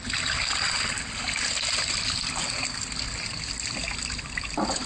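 Water splashing and dripping as a long-handled landing net is scooped through a holding pen crowded with fish and lifted out, with scattered sharp splashes and a louder splash near the end.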